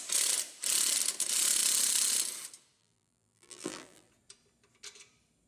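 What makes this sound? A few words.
power drill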